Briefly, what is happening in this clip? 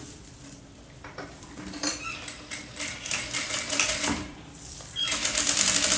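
Scattered clicks and fabric rustles.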